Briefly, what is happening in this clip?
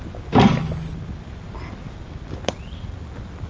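Scattered knocks and clinks of metal cookware on cast-iron pots over a campfire grill.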